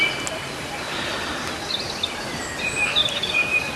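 Small birds chirping in short, repeated high calls, a few right at the start and again about three seconds in, over a steady outdoor background hiss.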